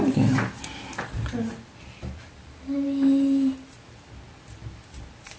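A woman humming one short, steady closed-mouth note lasting under a second, about two and a half seconds in. A brief, louder voice-like sound comes at the very start.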